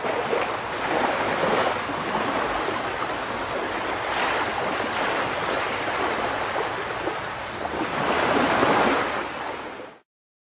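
Ocean waves washing, a steady rush that swells and eases several times, then cuts off abruptly near the end.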